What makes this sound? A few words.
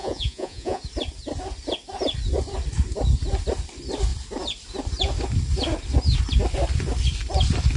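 chicken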